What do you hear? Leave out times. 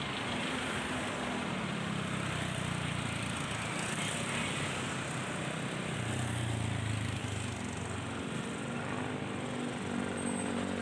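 Aircraft engine noise.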